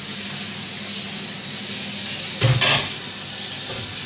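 A brief clatter of knocks and thuds about two and a half seconds in, from handling things at a kitchen counter, over a steady low hum.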